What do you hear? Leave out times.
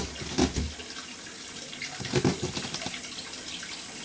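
A cat moving inside a wall cavity, knocking and scraping against the wall.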